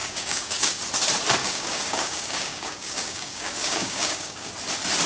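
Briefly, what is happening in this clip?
Greater Swiss Mountain Dog puppies scampering and tussling on a plastic tarp and newspaper: continual crinkling and rustling of plastic and paper.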